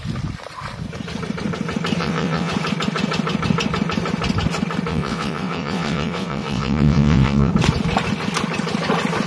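A small engine running steadily with a fast, regular pulse. It comes in about a second in and gets louder near the end. This is the engine of the vehicle that drags the trawl net through the pond.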